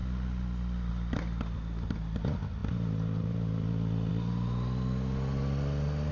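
Yamaha MT-09's three-cylinder engine, remapped for pops and bangs, running at low revs with a few short crackles about one to two and a half seconds in. The engine note then rises slowly as the bike accelerates gently.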